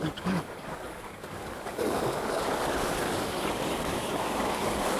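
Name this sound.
waves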